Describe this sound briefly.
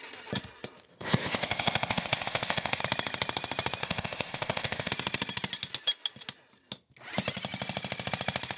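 Bosch 60-pound electric jackhammer breaking up a concrete slab. It runs as a rapid, steady stream of blows in several long bursts, with short pauses between them.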